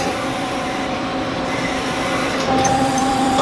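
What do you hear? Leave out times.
Steady mechanical hum of a powered-up Daewoo Lynx 210 CNC turning center.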